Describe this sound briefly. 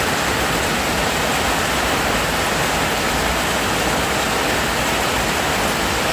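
Heavy rain pouring down in a loud, steady, even hiss.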